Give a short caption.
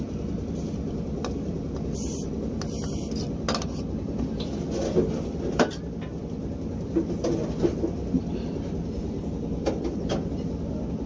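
Scattered metallic clinks and knocks of hand work at a dump truck's starter motor mount, as parts and tools are handled around the mounting studs, with a few brief rustles. A steady low hum lies underneath.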